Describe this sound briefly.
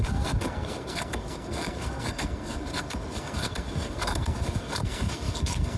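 Bahco 2444 knife with a Scandi-ground blade shaving curls off a wet stick to make a feather stick: a string of short, irregular scraping cuts.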